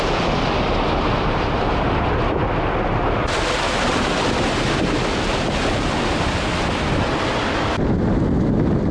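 Wind buffeting the microphone on a moving vehicle: a loud, steady rush with a low rumble underneath, shifting abruptly a couple of times.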